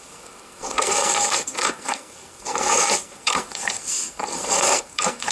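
Adhesive tape being run from a tape dispenser and pressed onto card stock: three stretches of rasping and rubbing with a few small clicks, starting about half a second in.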